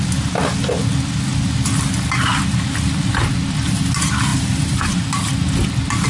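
Black plastic spatula stirring chicken pieces in a nonstick pot, scraping and tapping against the pot irregularly, while the chicken sautés with a light sizzle.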